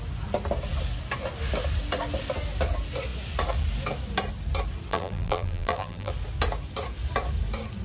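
Metal spatula scraping and clanking against a wok as squid and shrimp are stir-fried, about two to three strokes a second. Under it, the food sizzles in the hot pan over a steady low rumble.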